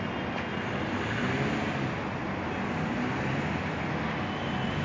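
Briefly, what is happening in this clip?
Steady outdoor street background of distant road traffic, an even rumbling hiss with no separate events standing out.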